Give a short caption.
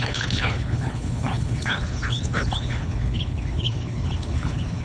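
A dog panting in quick short breaths.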